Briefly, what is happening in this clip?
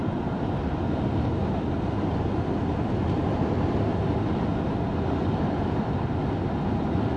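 Steady road and engine noise of a moving vehicle, heard from inside the cabin.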